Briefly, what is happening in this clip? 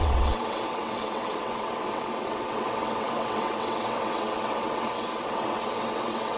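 Hobby spray booth running steadily during painting: an even hiss with a steady motor hum.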